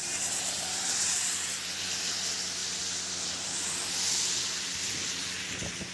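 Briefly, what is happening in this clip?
Steady engine hum with wind and road noise, as heard riding in a moving vehicle.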